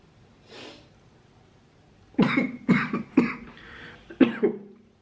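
A man coughing in a fit of four coughs starting about two and a half seconds in, after a faint sniff about a second in. It is a reflex fit set off by a nasal swab.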